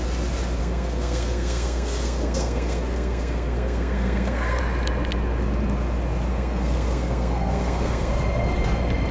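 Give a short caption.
Keikyu New 1000 series train's Toyo IGBT-VVVF inverter and traction motors whining as the train accelerates away from a stop, heard from inside the car. The whine rises in pitch in several steps, over a steady low hum and wheel-on-rail noise that grows louder with speed.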